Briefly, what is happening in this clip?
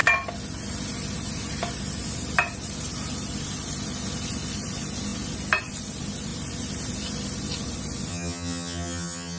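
Cauliflower and scrambled egg sizzling steadily in a hot non-stick frying pan while a spatula scoops them out, with a few sharp knocks and scrapes of the spatula against the pan.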